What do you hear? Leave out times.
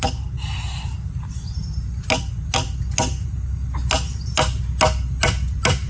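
Hammer striking nails into wood: a few scattered blows.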